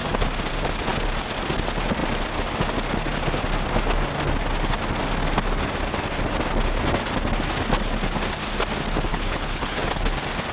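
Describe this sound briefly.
Toyota 4Runner under way with a Flowmaster Super 40 exhaust, heard from inside the cabin.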